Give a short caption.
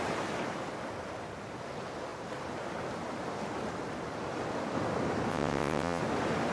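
Ocean surf breaking and washing up over sand and rocks, swelling and ebbing as the waves come in.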